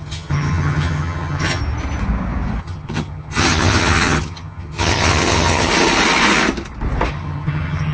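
Cordless power ratchet driving bolts into an anchor bracket, running in four bursts of one to two seconds each. The last burst has a rapid pulsing as the bolt snugs up.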